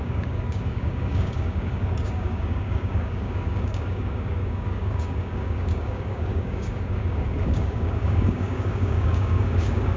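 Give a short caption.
Diesel-electric locomotive (SRT GE no. 4538) pulling a passenger train out of the station, its engine running with a low, steady drone.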